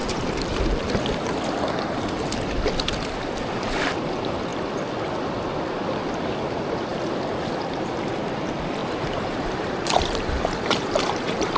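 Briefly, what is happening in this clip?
River water running steadily.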